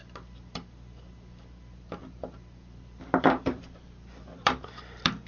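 Small clicks and knocks from handling a mini PC stick's circuit board and snapping its Wi-Fi/Bluetooth module back into place on a wooden bench. Light scattered clicks, then a cluster of louder knocks about three seconds in and a few more near the end.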